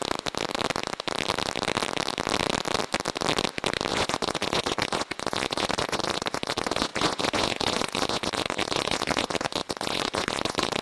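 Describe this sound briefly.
A to Z 200 g firework fountain burning.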